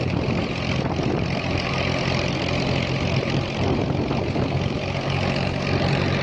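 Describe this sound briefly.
Tractor-driven wheat thresher running steadily: the tractor engine turns the thresher's belt pulleys through a drive shaft, with a steady low engine hum under the rushing noise of the threshing machinery.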